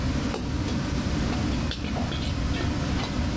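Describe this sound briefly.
Egg fried rice sizzling in a wok while a metal ladle stirs and scrapes through it, with frequent sharp clacks of metal against the wok.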